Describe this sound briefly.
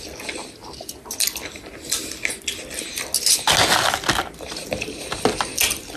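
Close-up eating sounds: a person biting and chewing a Big Mac and McDonald's french fries, many short mouth clicks with a few louder bites scattered through.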